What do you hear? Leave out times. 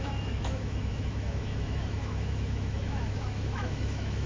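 City street traffic: buses and cars running past with a steady low rumble.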